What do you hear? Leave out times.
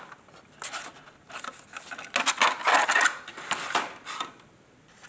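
Hands handling small plastic pieces.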